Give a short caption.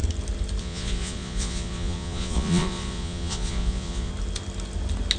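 Firewood burning in a brick Russian stove: irregular sharp crackles and pops over a low rumble of the flames.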